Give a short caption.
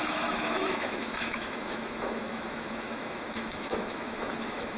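Light hiss with a few scattered sharp clicks.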